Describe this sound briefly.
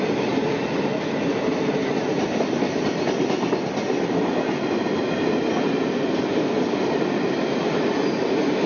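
Freight train of empty flat wagons rolling past: a steady loud rumble of steel wheels on the rails with occasional sharp clicks over the rail joints.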